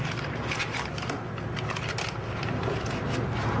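Irregular crackling and clicking over a steady low background hum.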